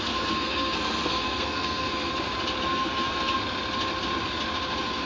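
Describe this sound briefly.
Hitachi UH04D wheeled excavator's diesel engine running steadily while it digs, with a steady high whine over the engine.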